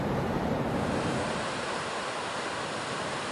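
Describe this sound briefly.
Ocean surf breaking and washing on a beach break, a steady rushing noise.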